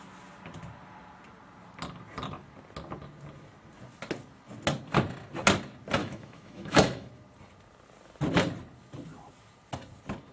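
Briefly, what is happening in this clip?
Aluminium front panel of a Generac standby generator enclosure being fitted back onto the cabinet: a run of irregular metal knocks and clunks.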